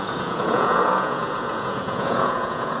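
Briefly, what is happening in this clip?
Small 50 cc youth ATV engine being started.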